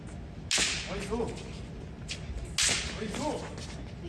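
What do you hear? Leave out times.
Bamboo shinai striking a held-out shinai in kendo basic-strike practice.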